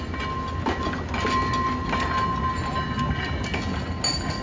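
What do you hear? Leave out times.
Manx Electric Railway tramcar and trailer rolling slowly over the track, the wheels rumbling and clicking over rail joints and points.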